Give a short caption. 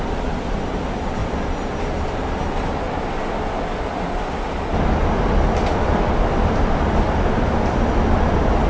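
Mercedes-Benz eCitaro battery-electric city bus driving: a steady low rumble of road and rolling noise.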